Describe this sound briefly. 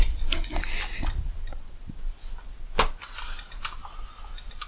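Light scattered clicks and rustling from hands handling a desktop PC and a thermal-paste syringe over the CPU.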